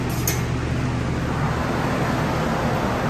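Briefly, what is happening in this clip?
Electric fan running steadily with a low hum and a noisy whoosh of air.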